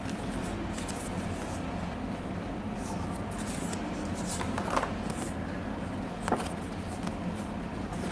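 Printed paper leaflets and booklets being handled and leafed through: a few short paper rustles, the clearest about halfway through and again a second and a half later, over a steady low background hum.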